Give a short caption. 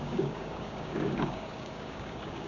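Sculling shell being rowed.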